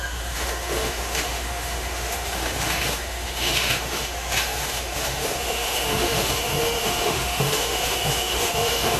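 Electric hand mixer running with its beaters in a bowl, beating eggs into creamed butter and sugar. A steady whine joins the motor noise about halfway through, and the mixer switches off suddenly near the end.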